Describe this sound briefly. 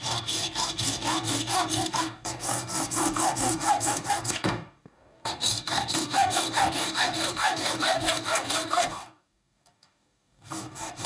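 Hacksaw cutting through a thin brass rod clamped in a vise: rapid back-and-forth strokes in three runs, with two short pauses between them.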